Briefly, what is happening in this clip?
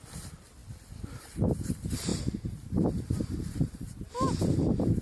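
Crunching steps and scrambling on frozen snow and rock.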